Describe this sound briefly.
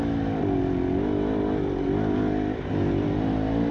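KTM 300 two-stroke dirt bike engines on slow, technical trail riding. After a quiet moment.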